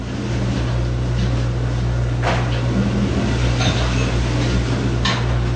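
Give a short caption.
Dishes and cutlery being handled at a kitchen dish station.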